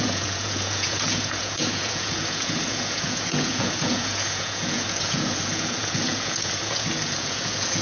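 A metal ladle stirring vegetable soup in a steel pot, with a few sharp clinks of the ladle against the pot over a steady low hum.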